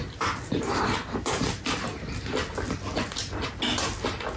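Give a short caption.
Close chewing of rice and stir-fried chicken with greens, eaten by hand.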